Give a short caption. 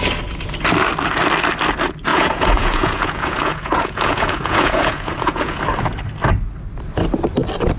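Close-up rustling with scattered small clicks and knocks as hands work around the plastic trim of a car's footwell.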